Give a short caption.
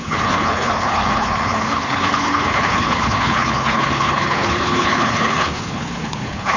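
AEC diesel double-decker bus engine and drivetrain running under way, heard from inside the bus, with a steady whine over the engine note.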